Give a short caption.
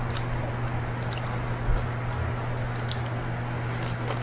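Close-miked chewing and biting of fried chicken: wet mouth sounds and many short, irregular clicks, over a steady low hum.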